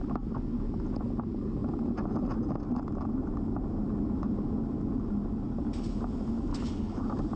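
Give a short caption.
Steady rumble of wind and tyre noise from a bicycle being ridden, with scattered short clicks and rattles.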